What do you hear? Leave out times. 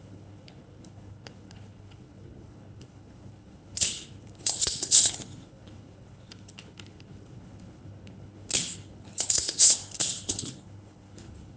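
Desoldering a MOSFET from a TV power supply board with a soldering iron and a spring-loaded desoldering pump.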